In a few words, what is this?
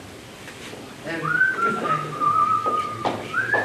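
whistling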